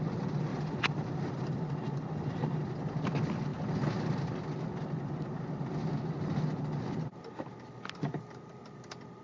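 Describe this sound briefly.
Car cabin noise while driving on a snow-packed road.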